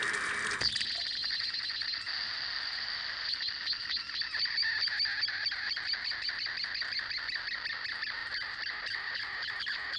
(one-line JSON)
{"title": "Кемер/Анталия, Турция - Foot shower", "date": "2021-07-13 06:25:00", "description": "Unusual sounds of foot shower", "latitude": "36.67", "longitude": "30.57", "altitude": "4", "timezone": "Europe/Istanbul"}